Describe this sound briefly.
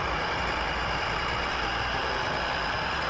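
Simulated diesel engine sound of scale RC trucks running, over the hum of a busy exhibition hall.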